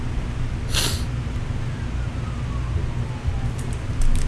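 Trading cards being handled on a desk over a low room hum. There is a short brushing hiss about a second in, and a few light taps near the end.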